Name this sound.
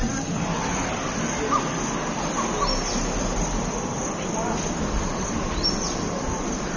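cricket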